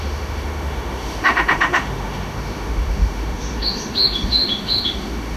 Soundscapes > Nature
Seagull and birds chirping in the garden
This was recorded in Anglesey North Wales on the coast in the garden on a Spring afternoon with birds and seagulls in the background.
birds, botanical, field-recording, seagulls